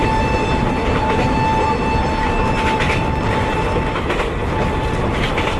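Shramjeevi Express passenger coach running at speed, heard from its open doorway: a loud, steady rush of wheels on rail and air, a steady high hum, and a few clicks of the wheels over rail joints.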